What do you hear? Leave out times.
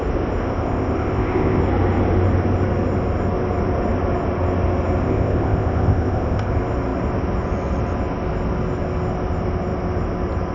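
Jet airliner engine noise: a steady rush that slowly fades.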